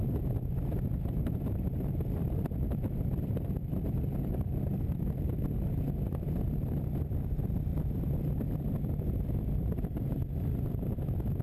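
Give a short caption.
Indian motorcycle's V-twin engine running steadily at cruising speed under heavy wind rumble on the microphone.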